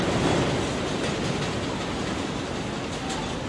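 A New York City Subway 4 train pulling out of an elevated station, its rumble and wheel noise on the rails fading slowly as it moves away.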